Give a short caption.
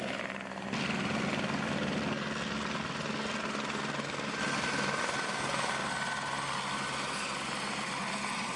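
Airbus AS350B3 AStar helicopter running: turbine whine and rotor noise over a steady low hum.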